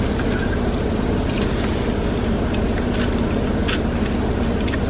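Steady low hum of a car cabin, with a few faint chewing sounds as a boneless chicken wing is eaten.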